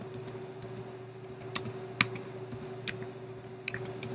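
Typing on a computer keyboard: irregular key clicks, some single and some in quick runs with short pauses between, over a faint steady hum.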